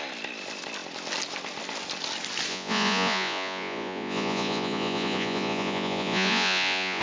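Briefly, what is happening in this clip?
Chainsaw cutting into small trees, revving up and dropping back again and again, with stretches of steady cutting through wood in between.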